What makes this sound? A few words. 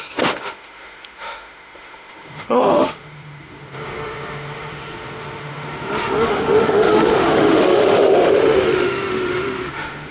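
snowmobile engine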